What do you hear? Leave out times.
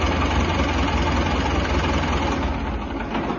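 Tractor engine running loud and steady, with a heavy low rumble.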